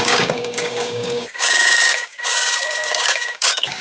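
Sewing machine running as it top-stitches through layered cotton fabric, stopping about one and a half seconds in. It is followed by two stretches of a higher mechanical whir and a few light clicks near the end as the work is freed.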